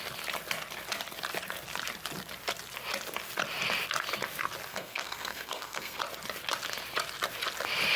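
A spoon stirring a thick, creamy pudding mixture in a glass bowl: irregular clicks and knocks of the spoon against the glass, with soft scraping between them.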